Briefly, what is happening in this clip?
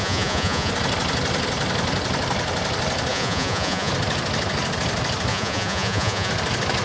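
Small narrow-gauge shunting locomotive's engine running steadily as it moves slowly with a wagon.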